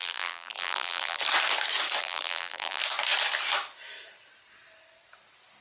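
Thin plastic crinkling and rustling as it is handled, in a dense crackly burst lasting about three seconds and dying down near the middle.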